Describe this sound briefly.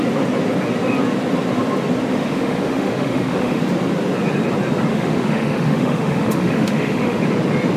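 Steady drone of a small airplane's cockpit in flight: engine and airflow noise, unchanging throughout.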